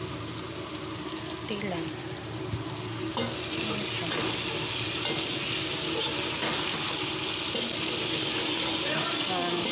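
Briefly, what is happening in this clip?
Chicken pieces and tomato paste sizzling in a hot pot as they are stirred, with utensil scrapes and clicks against the pan.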